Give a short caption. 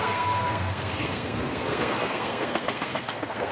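Freight train diesel locomotives approaching and sounding the air horn.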